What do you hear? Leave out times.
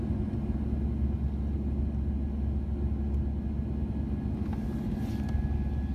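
Steady cabin drone of a Boeing 737-800's CFM56-7B turbofan engines climbing after takeoff, heard from a window seat beside the engine, with a faint high whine over the low rumble.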